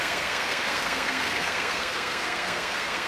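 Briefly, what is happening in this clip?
O gauge Lionel toy trains running on steel three-rail track: a steady rushing noise of wheels rolling on the rails and motors running, with no whistle or distinct knocks.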